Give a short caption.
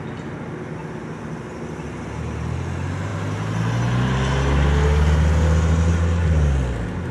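Steady street traffic noise.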